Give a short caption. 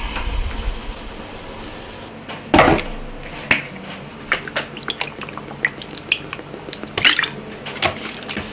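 Kitchen sounds of making ramen stock and chashu: raw chicken meat and dried sardines going into a pot of stock, with metal pots and utensils clattering and liquid splashing.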